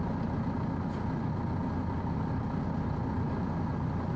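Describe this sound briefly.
Detroit Diesel Series 60 diesel engine of an MCI D4000 coach running steadily, heard from inside the bus.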